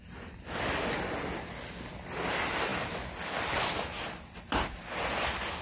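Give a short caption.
Rustling and rubbing noise in several swells.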